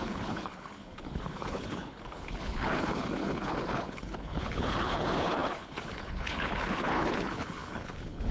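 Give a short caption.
Skis running down a groomed piste.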